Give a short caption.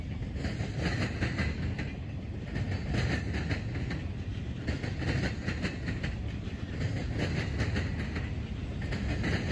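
Double-stack intermodal freight train's container well cars rolling past close by: a steady heavy rumble of steel wheels on rail.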